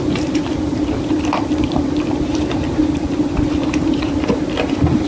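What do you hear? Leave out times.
Great Pyrenees puppy crunching and chewing dry kibble from a stainless-steel bowl, in irregular sharp crunches.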